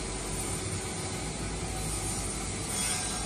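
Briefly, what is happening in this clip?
Pipe haul-off machine running, its chain-driven crawler tracks and drive motors giving a steady mechanical whirr with faint whining tones that come and go.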